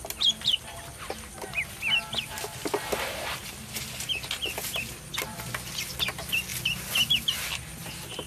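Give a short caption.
A group of yellow domestic ducklings peeping: many short, high-pitched calls in quick irregular runs, overlapping one another.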